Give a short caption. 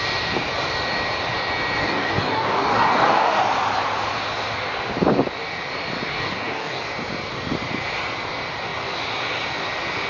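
Airbus A340-600's four Rolls-Royce Trent 500 turbofans running at takeoff thrust during its takeoff run: a steady jet roar with high whining fan tones, slowly growing fainter as the airliner moves off.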